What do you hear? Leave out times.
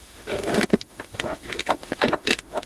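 Metal jaws of a jump starter's negative jumper clamp scraping and clicking against steel as it is moved and clamped on to find a good ground.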